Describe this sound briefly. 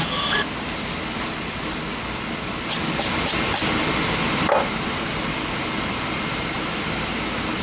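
Machined aluminum bracket parts being handled and fitted together on a wooden workbench: light clicks and knocks.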